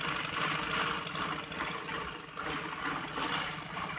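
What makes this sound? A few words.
sewing machine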